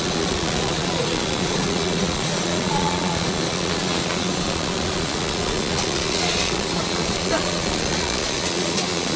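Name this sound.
steamer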